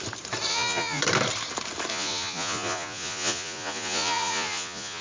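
A goat bleating twice, about half a second in and again near the end, over the crackle and rustle of a plastic-and-tape-wrapped parcel being handled, with one sharp crackle just after the first bleat.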